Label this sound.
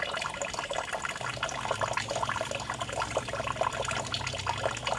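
fountain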